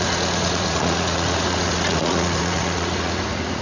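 1929 Ford Model A's four-cylinder flathead engine idling steadily, with two sharp clicks about a second and about two seconds in.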